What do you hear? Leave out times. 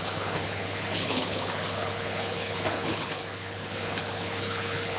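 Numatic Henry Turbo cylinder vacuum cleaner running steadily with a constant motor hum, its floor tool working over carpet.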